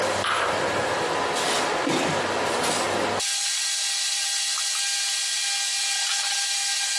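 A glass bowl knocks sharply against a stainless-steel pot as an egg is tipped into the boiling water, then a smaller clack about two seconds in as the pot's glass lid goes on. A steady hiss from the pot on the induction cooktop runs underneath.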